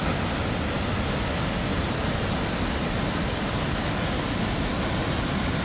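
Steady rushing of a flood-swollen river pouring over a mill dam, mixed with heavy rain falling. The river is running high and brown with floodwater, pouring over the dam harder than it normally does.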